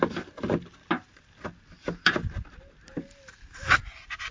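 Handling noise from a plastic engine air-filter housing as a new pleated paper air filter is seated in it: irregular clicks, knocks and rubbing, with a few short squeaks in the second half.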